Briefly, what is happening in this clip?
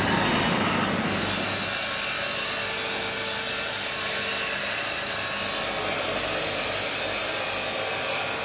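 Electric polishing wheel running with a steady motor hum while a knife blade is pressed against it and rubbed along its face.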